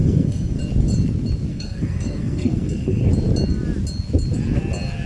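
Flock of sheep grazing: small bells tinkling on and off, with a couple of bleats in the second half, over a steady low background noise.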